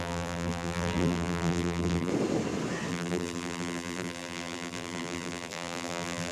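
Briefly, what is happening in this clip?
A 1970s Chevrolet Camaro's engine revving and pulling away.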